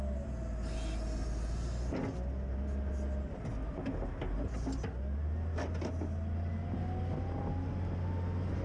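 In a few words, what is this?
wheel loader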